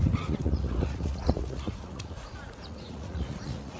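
Dogs' paws scuffling and pattering on dry leaves and dead grass as two dogs play-wrestle and chase, loudest in the first second and a half, over a low rumble.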